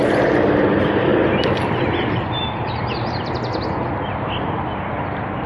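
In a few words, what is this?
fishing rod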